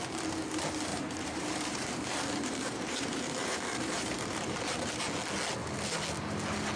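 Inflated red latex 350 twisting balloons squeaking and crackling as hands twist them and wrap them round each other.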